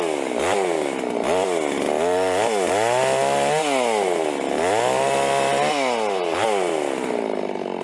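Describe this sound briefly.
Ported Stihl MS 660 two-stroke chainsaw limbing a fallen tree. The engine revs up and falls back again and again as it cuts through the branches.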